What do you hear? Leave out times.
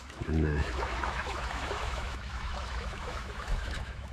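Small sea waves lapping and washing in a steady hiss, with wind rumbling on the microphone and a few faint ticks.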